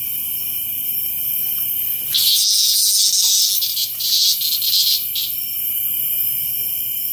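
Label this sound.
cicada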